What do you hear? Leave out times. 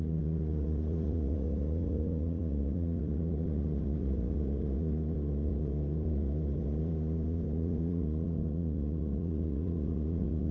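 Side-by-side UTV engine running as it climbs a dirt trail, its pitch rising and falling as the throttle is opened and eased.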